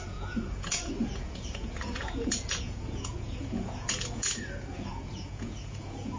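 Scattered light metallic clicks and taps as the oil filter cover and its bolts are fitted by hand onto a motorcycle engine case, about seven in all.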